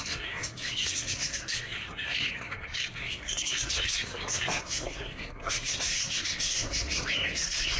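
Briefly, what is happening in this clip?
A flock of budgerigars chattering, with a busy, continuous mix of high chirps and warbles, plus some lower clucking from chickens.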